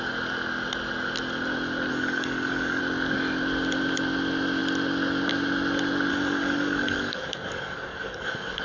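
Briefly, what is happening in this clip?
Euro Rapido 110 scooter's small single-cylinder engine running at a steady riding speed.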